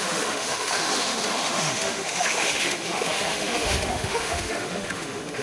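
Water sloshing and trickling around many bathers wading in a shallow hot-spring pool, under a faint murmur of distant voices. A brief low rumble comes about three and a half seconds in.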